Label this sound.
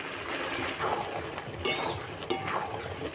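frying pan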